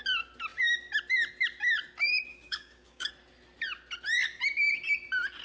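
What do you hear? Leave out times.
Cockatiel singing: a steady stream of short chirps and whistled notes.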